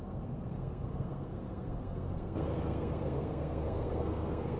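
Chevrolet Colorado ZR2 AEV Bison pickup driving on a dirt track, a steady engine and road rumble. About halfway through, the sound changes abruptly to a louder, steadier engine hum.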